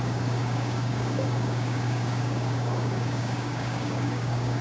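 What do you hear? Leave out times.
Motor of a Kenmore 800 Series top-load washing machine running with a steady hum.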